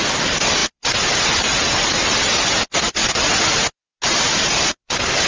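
Television static: a steady, loud hiss of white noise, broken by several brief silent gaps.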